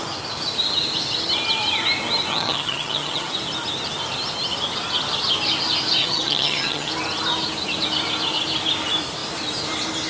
Early Morning on Lock Awe, UK - Black Islands
8 May 2022, 05:30